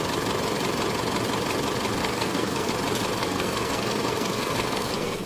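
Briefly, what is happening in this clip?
Isuzu D-Max pickup engine idling steadily, running again after a failed starter relay was diagnosed and bypassed.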